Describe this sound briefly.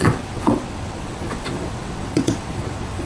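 Computer keyboard and mouse being used.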